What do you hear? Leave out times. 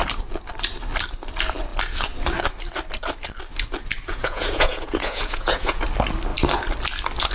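Close-miked chewing and biting of braised meat in chili oil: a steady run of short crunching clicks and mouth smacks.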